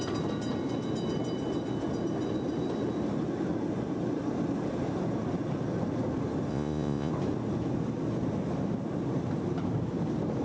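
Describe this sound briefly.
Park steam train running, heard from an open passenger carriage: a steady rumble and clatter of the wheels on the rails.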